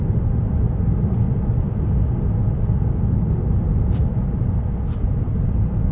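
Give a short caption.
Road and tyre noise heard inside the cabin of a Tesla electric car cruising at about 36 mph, a steady low rumble with a few faint clicks.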